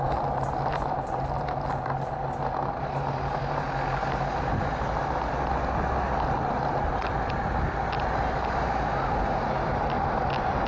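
City street traffic: motor vehicle engines running steadily, with a low engine hum that fades about halfway through and scattered light clicks.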